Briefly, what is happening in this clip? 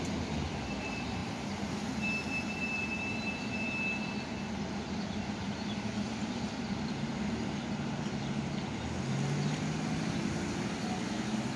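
Bus engines and road traffic running steadily around a bus terminal.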